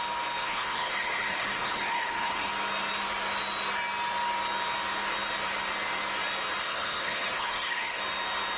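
Evolution Rage table saw cutting through a plywood panel with its blade tilted to an angle, running steadily: an even hiss with a steady whine.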